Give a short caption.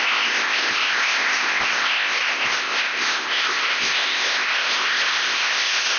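Audience applauding after a piano piece ends.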